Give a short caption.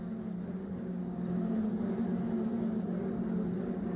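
Racing car engines running on the circuit.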